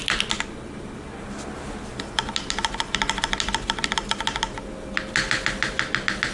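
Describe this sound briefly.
Typing on a Charon mechanical keyboard with Banana Split linear switches on an FR4 plate, no foam: a fast, steady stream of keystroke clacks.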